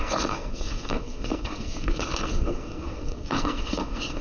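Light handling noise of cards on a table: scattered soft taps and clicks, a few seconds apart, with the sharpest pair about three and a half seconds in.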